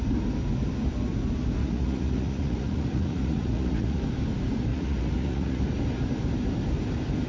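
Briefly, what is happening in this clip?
R44 subway train pulling away.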